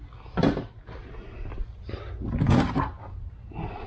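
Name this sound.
wood panel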